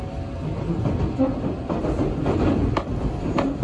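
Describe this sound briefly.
Shinkansen train running, heard from inside the carriage: a steady low rumble.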